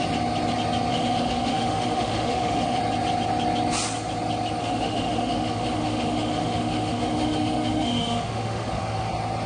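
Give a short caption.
Rollback tow truck's engine running under hydraulic load with a steady whine while the winch pulls a non-running car up the tilted bed.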